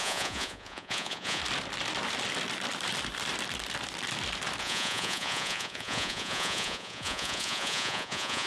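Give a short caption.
White packing wrap crinkling and rustling as it is pulled and unwound by hand from a wrapped gig bag.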